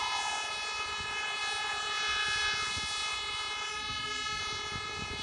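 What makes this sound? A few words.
air horn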